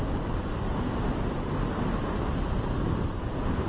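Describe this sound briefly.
Steady wind rush over a motorcycle rider's action-camera microphone while riding at speed, with engine and road noise underneath.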